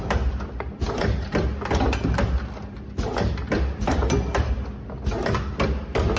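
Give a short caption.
Automatic rotary dropper-bottle filling and capping machine running, with frequent sharp clacks and knocks over a steady low hum.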